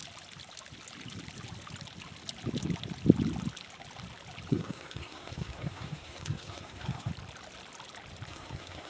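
Hot spring water trickling over travertine rock, a steady light splashing hiss. Brief low rumbles come and go over it, the strongest about three seconds in.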